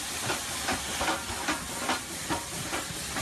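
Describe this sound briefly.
Model steam train running past on a model railway.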